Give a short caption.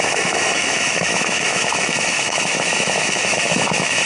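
Water boiling hard in a pot on a small Four Dog titanium camp stove fuelled with pellets and alcohol: a steady bubbling hiss with many scattered pops and crackles.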